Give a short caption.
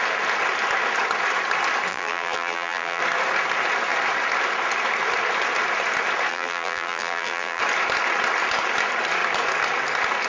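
Large concert audience applauding steadily, a dense, even clapping that keeps up without a break.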